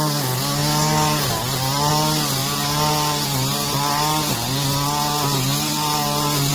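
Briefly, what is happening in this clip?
Stihl string trimmer's engine running at high speed while cutting grass, its pitch rising and dipping over and over as the head is swung through the grass.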